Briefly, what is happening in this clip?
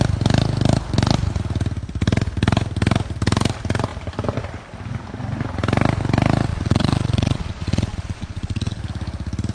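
Honda ATC 250SX three-wheeler's single-cylinder four-stroke engine revving hard under load as the machine pushes through deep water.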